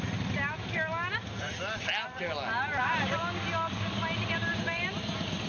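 Voices talking over a steady low engine-like rumble, with a short hiss about one and a half seconds in.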